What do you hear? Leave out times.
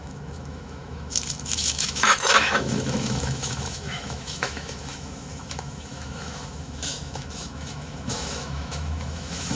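Chopsticks and tableware clicking and clattering on a table of plated food.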